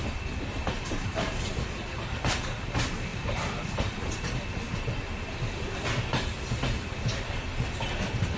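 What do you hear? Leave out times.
Passenger train coach running along the track, heard from an open window: a steady low rumble of the wheels on the rails, with scattered sharp clicks.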